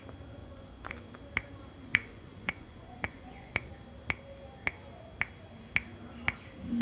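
Sharp clicks repeated evenly, about two a second, like finger snaps made to catch the puppies' attention. A brief low sound comes near the end.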